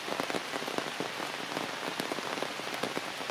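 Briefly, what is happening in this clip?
Steady rain falling through forest foliage: an even hiss with many separate drops ticking on the leaves.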